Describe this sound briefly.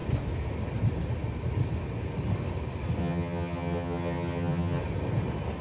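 Passenger train running along the track, heard from inside the coach at a barred window: a steady low rumble of the wheels and carriage with faint scattered clicks.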